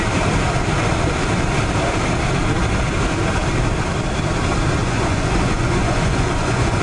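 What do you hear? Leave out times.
Boeing 747-400's jet engines running at low taxi power, heard from inside the passenger cabin as a steady, even noise.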